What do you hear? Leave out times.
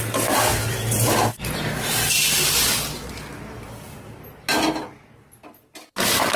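Coriander seeds being stirred and scraped with a spatula in a hot wok, crackling as they finish roasting.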